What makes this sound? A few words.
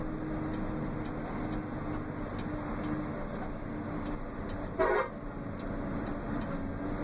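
vehicle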